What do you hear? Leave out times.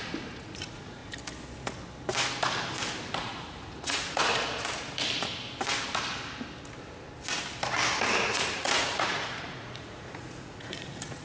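Sport blowguns fired rapidly by several shooters at once: sharp puffs of breath and darts striking targets, in irregular clusters of quick shots with short pauses between.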